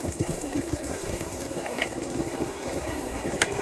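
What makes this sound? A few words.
wind noise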